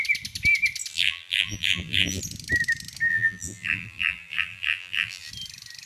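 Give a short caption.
Many small birds chirping and trilling, their calls overlapping almost without a break.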